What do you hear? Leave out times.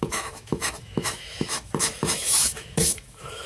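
Pencil eraser rubbing on paper to rub out a stray mark, heard as faint scratchy strokes and a series of irregular light ticks where the pencil meets the paper.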